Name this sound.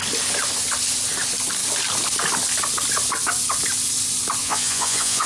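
duck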